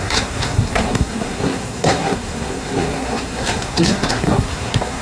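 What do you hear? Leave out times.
Utility knife scoring and slicing thin cherry veneer along a metal straightedge: irregular light scratches and ticks as the blade is drawn through the wood in short strokes.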